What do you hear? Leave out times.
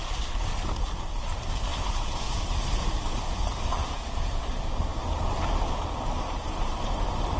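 Car driving on a wet road in rain: a steady hiss of rain and tyre spray over a constant low road rumble.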